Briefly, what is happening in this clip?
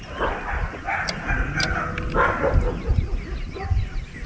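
A dog barking in short bouts, over a steady low hum and scattered sharp clicks.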